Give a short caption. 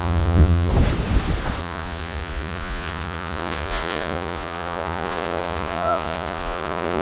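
Wind rushing over an action camera's microphone while sliding down a groomed snow slope, with the steady hiss and scrape of edges over packed snow.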